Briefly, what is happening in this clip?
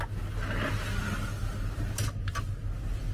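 Fabric roller blind over a capsule pod's entrance being pulled down: a few rattling clicks, a soft rolling rustle.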